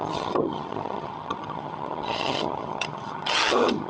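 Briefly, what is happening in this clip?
Cordless drill-driver running a screw into a timber block in short bursts.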